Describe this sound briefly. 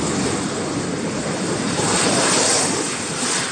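Sea waves surging in among rocks and washing over a gravel shore.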